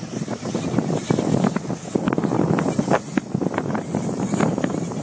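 Wind buffeting the microphone in irregular gusts, over the low, steady noise of a farm tractor working with a round-bale wrapper.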